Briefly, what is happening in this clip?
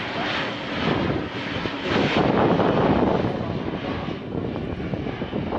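Airbus A400M military transport flying past, its four TP400 turboprop engines and eight-bladed propellers making a heavy, steady drone. The sound swells and eases as the aircraft passes and turns.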